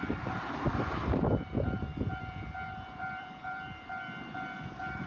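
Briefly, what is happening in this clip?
Japanese railway level-crossing warning bell ringing in a fast, steady, repeated two-tone 'kan-kan' while the crossing is closed.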